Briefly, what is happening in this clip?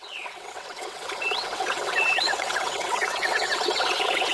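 Water trickling and running.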